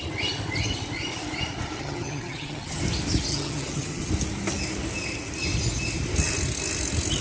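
Mountain bike riding on asphalt: a steady low rumble of wind on the microphone and road noise, swelling now and then.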